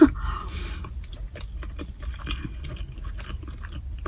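A person chewing a mouthful of rice and vegetables with the mouth closed: faint, soft, scattered mouth clicks. A short louder sound comes right at the start as the spoon comes out of the mouth.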